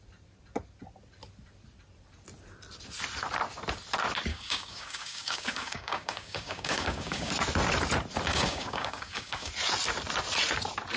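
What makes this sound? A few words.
paper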